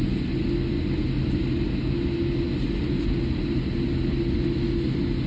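Cabin noise inside a Boeing 787-8 Dreamliner with GEnx engines as it rolls on the runway: a steady low rumble with a steady hum over it, holding even with no rise in pitch.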